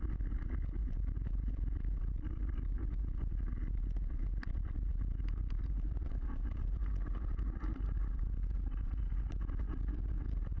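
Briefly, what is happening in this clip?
Wind rumble on the microphone of a camera riding on a mountain bike, mixed with the rattle of the bike running over a dirt trail, with scattered sharp knocks from bumps.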